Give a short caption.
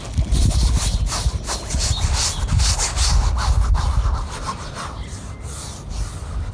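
Paintbrush bristles rubbing across a stretched canvas, blending wet paint in irregular strokes.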